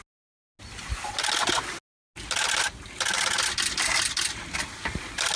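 Camera shutter firing in rapid bursts of continuous shooting: several runs of fast clicks, each lasting a fraction of a second to about a second, separated by short pauses.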